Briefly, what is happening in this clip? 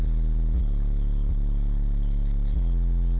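High-powered car audio system with subwoofers playing a bass demo at very high volume inside the cabin.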